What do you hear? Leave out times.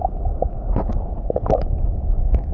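River water heard through a camera dipped underwater: a muffled low rumble with gurgling and scattered sharp clicks and knocks.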